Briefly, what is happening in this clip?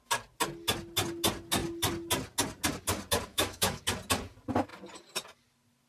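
Steel bench vise being worked by its handle.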